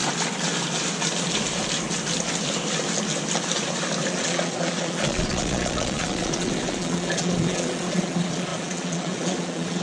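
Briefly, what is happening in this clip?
Gasoline pouring from a plastic gas can through a funnel into a car's fuel filler: a steady trickling stream.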